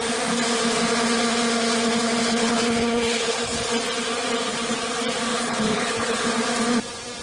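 Honeybees buzzing in flight as they hover to gather pollen substitute, a steady hum that swells about halfway through as one flies close, then cuts off just before the end.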